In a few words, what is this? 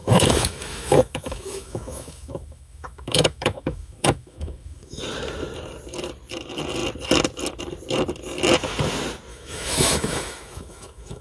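hand tool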